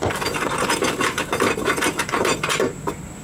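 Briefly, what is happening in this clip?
Ratchet wrench clicking in short runs as it turns nuts on an old bench grinder's sheet-metal base, with the clinks of steel tools and parts being handled.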